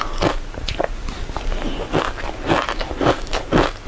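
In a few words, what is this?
ice chewing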